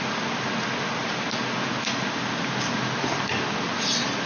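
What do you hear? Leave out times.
Room tone with steady hiss and a faint low hum, broken by a few short, sharp clicks.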